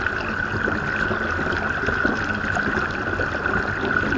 Recorded with a pair of JrF D-Series hydrophones into a Marantz PMD661
CO, USA, 2 January 2016, ~09:00